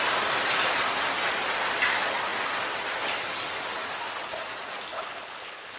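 Steady rain, an even hiss that starts suddenly and fades out gradually over the last few seconds.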